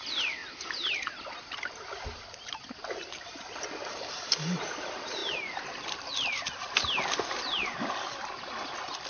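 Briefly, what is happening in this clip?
Stream water trickling.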